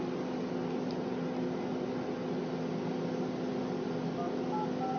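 A steady low hum, with three brief, faint touch-tone keypad beeps near the end as a phone number is dialed.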